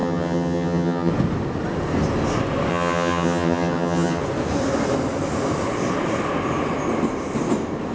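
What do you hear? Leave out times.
An 81-717.5 Moscow Metro train running at speed through a tunnel, heard from inside the passenger car.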